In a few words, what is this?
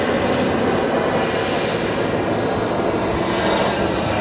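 model jet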